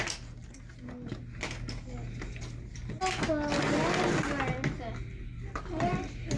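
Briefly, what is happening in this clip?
A cardboard toy box being opened and its plastic parts tray pulled out and handled: scattered clicks, taps and knocks.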